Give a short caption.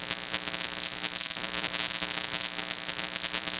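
Steady electrical hum with many overtones under a loud, even static hiss, unchanging throughout.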